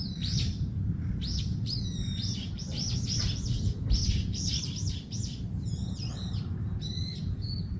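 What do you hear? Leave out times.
Small birds chirping faintly, with quick high calls coming in clusters over a low, steady background rumble.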